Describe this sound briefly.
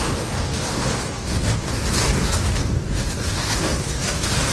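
Category 4 hurricane wind and driving rain, a dense steady rush that swells and eases in gusts.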